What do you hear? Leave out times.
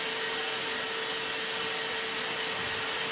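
Dexter Power 1400 W wet-and-dry workshop vacuum switched on.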